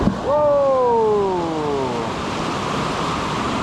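Whitewater rapids rushing steadily around the kayak. About half a second in, a single long tone with several harmonics slides slowly downward in pitch for nearly two seconds.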